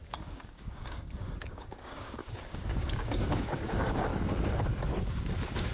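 Wind buffeting the action camera of a mountain bike descending a rocky downhill trail, with deep tyre rumble and scattered sharp rattles and clicks from the bike. It gets louder about two and a half seconds in.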